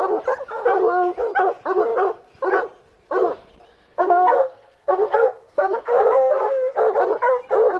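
Several hunting hounds baying treed at the base of a tree: a steady run of loud, repeated barks, about two a second, with a short break about three and a half seconds in. After that, several dogs bark over one another. This bark tells the hunters the quarry, a mountain lion, is up the tree.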